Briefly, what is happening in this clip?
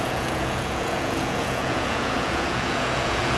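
Road traffic.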